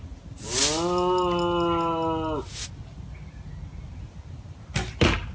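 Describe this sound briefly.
A 45 lb Indian recurve bow shot.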